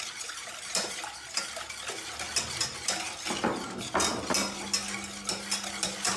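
Wire whisk beating milk in a stainless steel saucepan, its wires clicking and scraping against the metal pan in quick irregular strokes, stirring sugar and yogurt into cold milk until the sugar dissolves.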